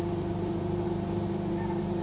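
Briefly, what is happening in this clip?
LG MC2886BRUM 28-litre convection microwave oven running with a steady hum.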